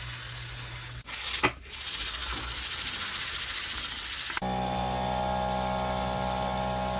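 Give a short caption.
Sandpaper rubbing back and forth over small metal model-car panels.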